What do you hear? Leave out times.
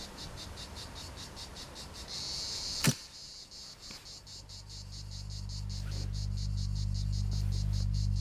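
Crickets chirping in a rapid, steady pulse.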